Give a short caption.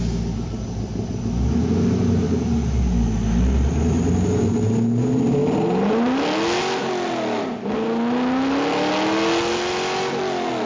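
C5 Corvette's LS V8 breathing through stainless long-tube headers and a high-flow catted X-pipe, run on a chassis dyno.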